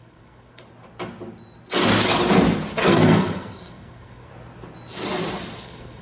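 Cordless drill/driver running in short bursts against the steel door of a 1975 International Scout II, backing out the window regulator bolts. The longest and loudest burst comes about one and a half seconds in, and a weaker one follows near the end.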